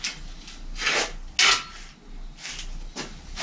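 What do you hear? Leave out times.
Metal hand tools and bike parts being handled on a workbench: a string of irregular clinks and clatters.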